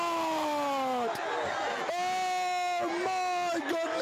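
A man's voice calling out over the loudspeaker in long drawn-out notes: one held call sliding down in pitch through the first second or so, then two shorter held calls. Crowd noise runs underneath.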